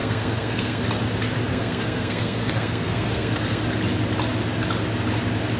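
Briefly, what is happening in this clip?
A dog lapping water from a metal basin: many quick, irregular wet laps and splashes, over a steady low hum.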